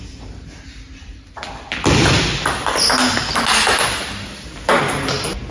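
Table tennis rally: the ball clicking off the bats and the table in quick succession, starting with a sharp hit about two seconds in.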